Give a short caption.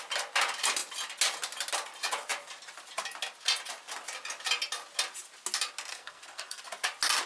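A hammer striking a galvanized sheet-metal plenum panel, closing its seams, sped up by fast-forward playback so the blows come in rapid, machine-gun-like runs. Light rattling and handling of the sheet metal comes first.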